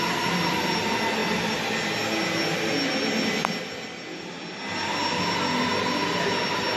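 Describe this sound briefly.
Steady, loud rushing background noise of a large indoor mall hall.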